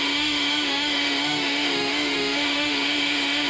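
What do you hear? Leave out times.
Chainsaw running steadily at high revs.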